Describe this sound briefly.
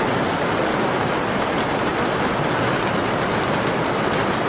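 Rain falling steadily on window glass, an even hiss of drops.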